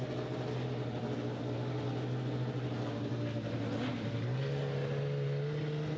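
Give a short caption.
A race car engine running at a steady, fast idle.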